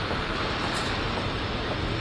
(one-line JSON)
{"title": "Turfmarkt, Den Haag, Nederland - Construction work", "date": "2015-03-04 16:30:00", "description": "Pedestrians and other traffic around a big building excavation at the Turfmarkt, Den Haag.\nBinaural recording. Zoom H2 with SP-TFB-2 binaural microphones.", "latitude": "52.08", "longitude": "4.32", "altitude": "13", "timezone": "Europe/Amsterdam"}